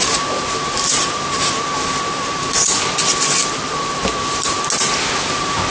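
Handling noises of floured hands shaping a ball of jouyo-manju dough and setting it on a square of paper: short, crisp crinkles and taps that come in clusters about half a second in, around two and a half seconds in and near four and a half seconds in. A faint steady high tone runs underneath.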